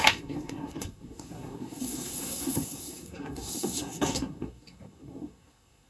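Tarot cards being handled: rustling and sliding with a few light taps, stopping about four and a half seconds in.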